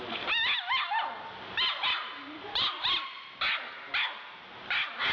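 Australian Shepherd puppy yipping and barking in high, whiny bursts of one to three calls about every second, the frustrated noise of a dog that can't squeeze under a couch.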